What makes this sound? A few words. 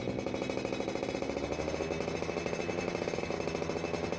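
motorcycle exhaust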